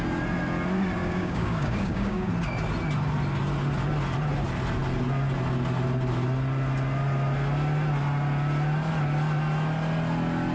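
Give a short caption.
Rally car engine heard from inside the cockpit at racing speed, over road and tyre noise.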